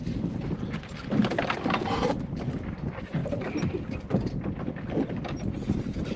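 Wind buffeting the microphone on an open boat at sea, a steady rough rumble, with a brief louder burst of noise about two seconds in.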